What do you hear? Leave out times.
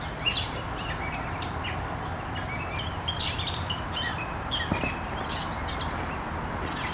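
St. Croix River water flowing steadily, with birds chirping and calling above it.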